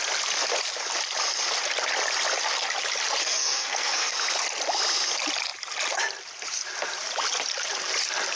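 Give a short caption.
Water splashing and sloshing as a person wades in shallow water alongside a sailing kayak trimaran, pushing it off. The splashing runs on without a break.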